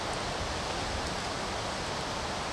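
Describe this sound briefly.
Wood campfire crackling.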